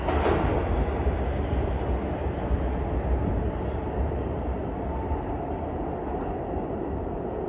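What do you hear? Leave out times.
R160 subway train accelerating: its electric propulsion whines up in pitch.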